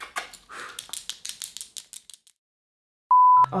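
A rapid, irregular run of sharp clicks for about two and a half seconds, then a moment of silence and a short, steady, high beep just before a voice comes in.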